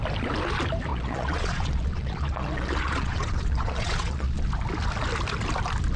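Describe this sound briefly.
Kayak paddle strokes: a double-bladed paddle dipping and pulling through the water with small splashes and drips, over a constant low rumble of wind on the microphone.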